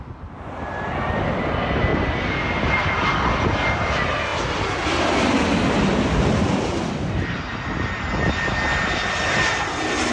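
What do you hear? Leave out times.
Two jet airliners passing low overhead on landing approach, one after the other.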